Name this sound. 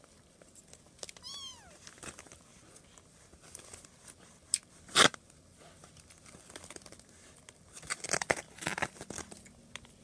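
kitten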